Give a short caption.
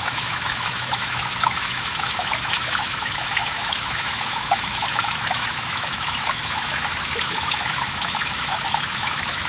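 Dense chorus of periodical cicadas: a steady hiss full of fine clicks.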